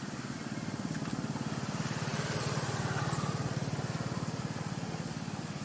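A motor vehicle's engine passing by: a low, rapid pulsing that grows louder to a peak about three seconds in, then fades.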